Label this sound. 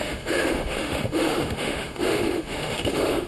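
breathing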